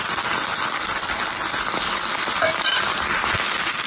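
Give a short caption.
Canned tuna and diced bell peppers sizzling in oil in a frying pan.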